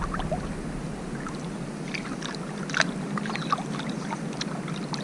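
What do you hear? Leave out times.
Small splashes and drips of water as a hand dips a freshly caught bass into the shallows at the bank.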